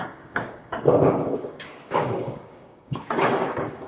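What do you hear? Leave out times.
Table tennis rally: the plastic ball clicking off the bats, one of them faced with long-pimpled rubber, and bouncing on the table in quick succession.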